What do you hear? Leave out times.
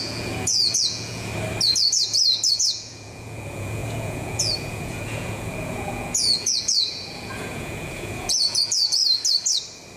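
Caged white-eye calling.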